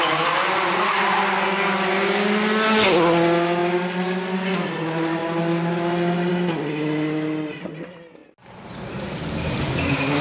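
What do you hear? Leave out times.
Rally car engines at high revs, each held note stepping to a new pitch several times as the drivers change gear, with a sharp crack now and then.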